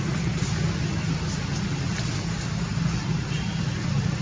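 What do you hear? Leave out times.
Steady low rumble of a running motor vehicle, with an even hiss above it.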